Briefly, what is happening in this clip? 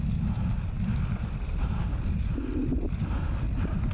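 Wind buffeting a bike-mounted camera's microphone as a mountain bike rides fast down a dirt trail, with the rumble of the tyres and frequent knocks and rattles of the bike over the rough ground.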